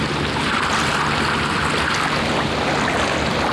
Sveio, Norwegen - Norway, Holsvik, bathing bay
At a bathing bay. The sounds of water lapping at the stony coast. A diver diving nearby in the shallow water. In the distance a motor boat.
international sound scapes - topographic field recordings and social ambiences
July 2012